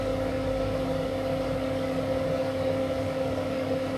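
Steady low hum with a faint hiss, with no change in pitch or level: the background drone of an appliance or fan in the room.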